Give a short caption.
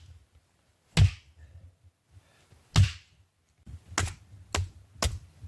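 Hatchet splitting kindling on a log.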